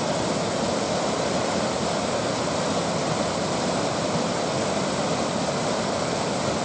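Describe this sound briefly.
Small waterfall spilling over a low rock ledge into a foaming pool, heard up close as a steady, unbroken rush of falling and splashing water.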